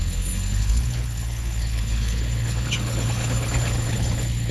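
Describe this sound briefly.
Diesel engine of a small crawler bulldozer running steadily under work, with scattered short high-pitched squeaks and metallic clinks over it.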